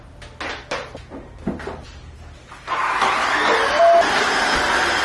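Rustling and light knocks as bath rugs are moved across a tiled floor. About three seconds in, an upright wet-dry floor cleaner switches on and runs with a steady whirring hum, with a short loud rising tone about a second after it starts.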